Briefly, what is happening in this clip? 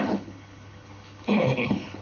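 Close-up eating sounds of a man eating rice by hand: chewing and lip smacks.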